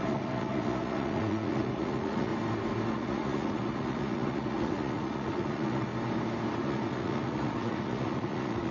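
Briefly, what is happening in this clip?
Motorboat engine running steadily at towing speed over the rush of the wake.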